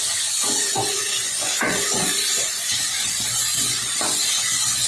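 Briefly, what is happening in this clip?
Sliced onions sizzling gently in ghee in a stainless steel kadai, stirred with a wooden spatula. The spatula knocks and scrapes against the pan irregularly.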